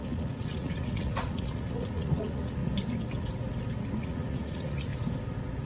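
Kitchen sink faucet running steadily while hands are washed under it, with a few light knocks.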